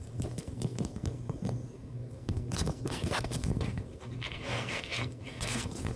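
Irregular clicks and crinkling rustles, coming in clusters, over a faint steady low hum.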